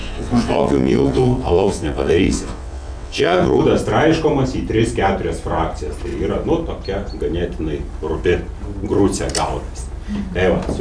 Lithuania, Dusetos, talk about beer making
Brewer R. Cizas speaks about bear making process